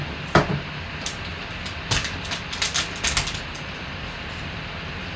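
Crinkling and crackling of a black foil trading-card pack wrapper being handled as a card is slid out of it, in scattered short crackles with a cluster about one and a half to three seconds in.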